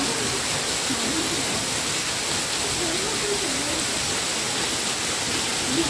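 Steady, even rush of a small waterfall falling into a rock pool, with faint voices now and then and a brief low thump near the end.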